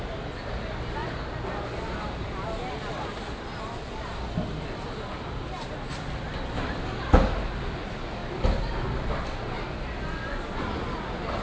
新建國市場, Taichung City - New large market
Walking through the market